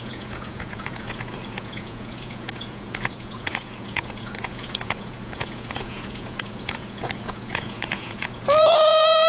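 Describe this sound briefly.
A metal dental scaler ticks and scrapes against a cat's teeth in small, irregular clicks.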